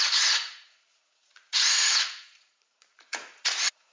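Cordless impact driver run in two short bursts of about half a second each, spinning out the clutch pressure-plate spring bolts on a motorcycle's clutch. Two shorter bursts follow near the end.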